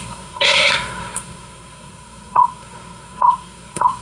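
Three faint computer mouse-button clicks, a little under a second apart, in the second half, with a short soft rush of noise about half a second in.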